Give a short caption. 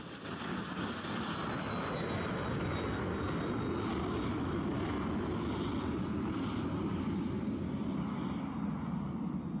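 Embraer Phenom 100 business jet's twin turbofan engines at takeoff power as it rolls down the runway and climbs away.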